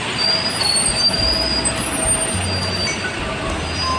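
Steady city street traffic noise with a low rumble, and thin high squealing tones, typical of vehicle brakes, over it.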